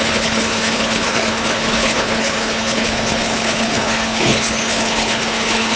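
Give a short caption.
Hydraulic baler machinery running: a steady mechanical hiss with a constant hum.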